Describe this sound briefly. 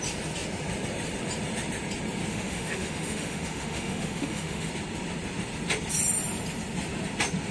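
Fast goods train's open-top freight wagons rolling past at close range: a steady rumble and clatter of steel wheels on the rails.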